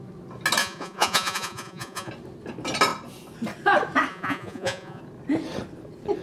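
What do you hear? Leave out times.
Plates, pans and cutlery clattering as they are handled in an open dishwasher's racks: irregular clinks and knocks.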